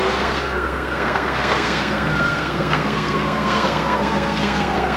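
Steady wind and engine noise out on the water, with a low hum that strengthens about two seconds in. A faint whine slides slowly down in pitch through the second half.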